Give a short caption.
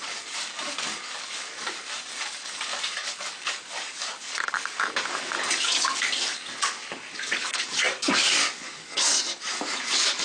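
Hands scrubbing a cat's wet, soapy fur in a bathtub.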